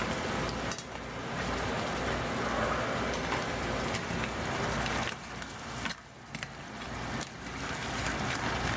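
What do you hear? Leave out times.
Crab claws and green onions sizzling and bubbling in a thickened sauce in a hot skillet, with a metal ladle stirring them and clinking against the pan now and then.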